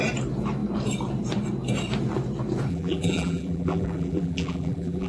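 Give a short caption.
Metal fork clinking and scraping against a plate while eating.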